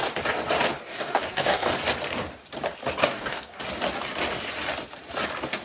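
Small objects and packaging being handled: irregular clicks and rustles.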